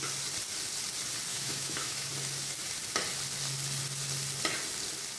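Chopped onion sizzling in hot oil in a nonstick kadai while a slotted spatula stirs it, the first light sautéing of the onion. A steady hiss runs under a few sharp scrapes and taps of the spatula against the pan, with the loudest about three seconds in.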